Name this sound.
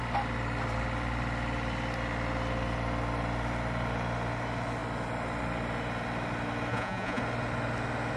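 tractor engine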